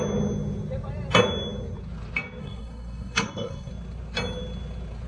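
A hammer striking steel: six ringing clangs about a second apart, the first two the loudest, over a steady low rumble.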